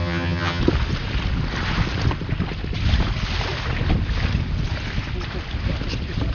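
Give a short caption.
Wind buffeting the microphone with choppy water slapping against the hull of a Sea-Doo Fish Pro jet ski.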